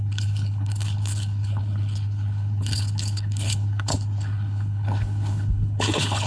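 Steel pliers clicking and rattling against a lure's treble hooks as they are worked out of a bass's mouth, over a steady low hum. About five and a half seconds in, the released bass splashes into the water.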